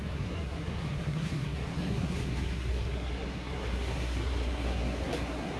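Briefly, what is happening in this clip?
Steady low rumble of road traffic and engines going by, with a few faint clicks over it.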